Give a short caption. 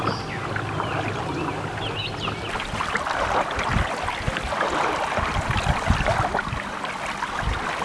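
Water splashing and gurgling along the hull of a sail-driven kayak under way.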